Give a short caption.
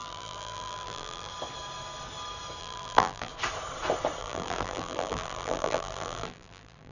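Small electric gear motors of a toy tractor robot whining as it drives, the pitch shifting as it speeds up and slows.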